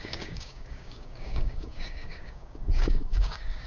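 Footsteps on gravel as someone walks with the camera, with irregular low rumbling thumps on the microphone that grow stronger in the second half.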